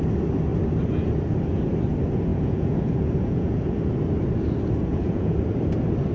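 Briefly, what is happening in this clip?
Steady, loud low rumble of a Boeing 787-9's jet engines and rushing air, heard inside the passenger cabin.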